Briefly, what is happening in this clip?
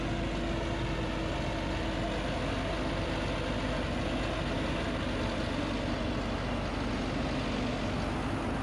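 Heavily loaded log truck's engine working hard as the truck crawls up a steep, muddy dirt slope.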